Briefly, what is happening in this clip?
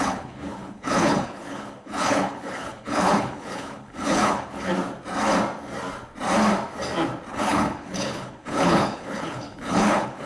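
Roubo-style frame saw resawing a walnut board a little over 4 inches wide by hand, its blade rasping through the wood in repeated back-and-forth strokes.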